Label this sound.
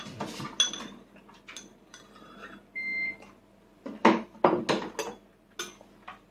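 cutlery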